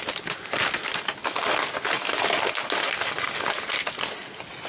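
Packaging crinkling and rustling in irregular bursts as a mailing bag is handled and opened to get its contents out.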